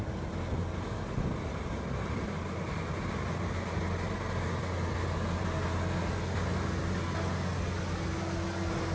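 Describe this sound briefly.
Astra heavy mining dump truck's diesel engine running steadily as the truck drives, with a constant low hum under it.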